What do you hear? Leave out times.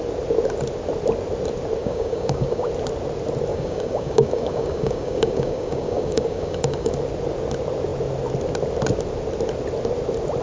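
Rain falling on swamp water.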